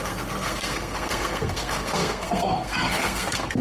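Plastic bag of grated Parmesan rustling as cheese is shaken into a stainless steel pot, with light clicks and scrapes. A loud thump comes just before the end.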